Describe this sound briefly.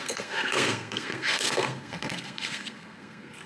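Knife, fork and takeaway food containers handled at a table: a run of clicks, scrapes and short rustles.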